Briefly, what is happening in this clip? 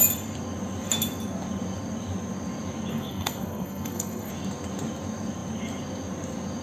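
Paper cutout being picked up and handled.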